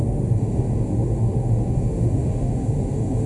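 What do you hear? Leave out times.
A steady low hum.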